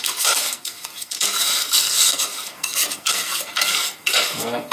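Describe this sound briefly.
A utensil scraping thick pastry cream out of a bowl onto baking parchment.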